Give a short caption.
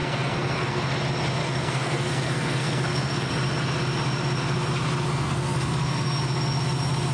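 Diesel locomotives approaching slowly around a curve, a steady low engine rumble that grows louder as they near.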